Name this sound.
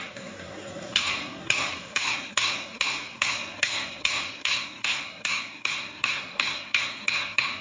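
hammer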